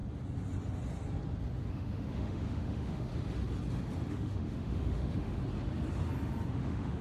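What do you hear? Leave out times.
Freight train of autorack cars rolling past close by, a steady rumble of wheels on the rails.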